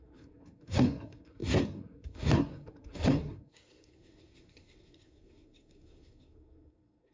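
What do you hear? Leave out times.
Large kitchen knife julienne-cutting Korean radish on a cutting board.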